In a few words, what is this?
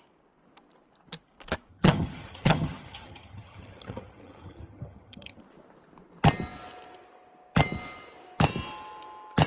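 gunshots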